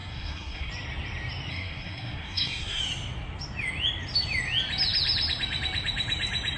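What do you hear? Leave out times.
Backyard birds chirping and calling.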